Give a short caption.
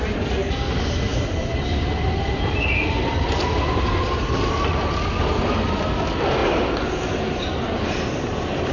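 London Underground Victoria line train running below the station: a steady low rumble.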